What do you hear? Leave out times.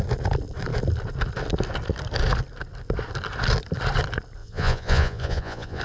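Sea water gurgling and sloshing around a camera held just under the surface, with irregular splashes and knocks.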